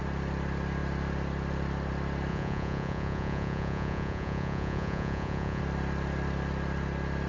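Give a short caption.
Belt-driven table saw running continuously while its large circular blade rips a santol log into boards.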